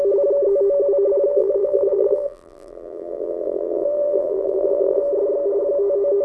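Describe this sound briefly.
RTTY (radioteletype) signal received on the 40-meter amateur band through a KiwiSDR web receiver: two tones a short step apart alternating rapidly as a station sends its contest exchange.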